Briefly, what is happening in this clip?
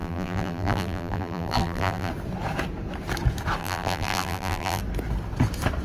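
Foil wrappers of 2019-20 Panini Status basketball card packs crinkling and rustling as the packs are pulled from the box and handled.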